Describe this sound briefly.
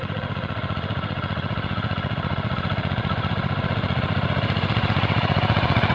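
Engine of a two-wheel hand tractor running steadily with a rapid, even chugging as it pulls a harrow across the field.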